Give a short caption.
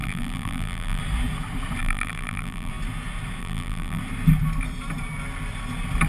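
Steady low rumble of a small fishing boat with twin outboards at sea, swelling and easing, with a few sharp knocks and clatter on deck.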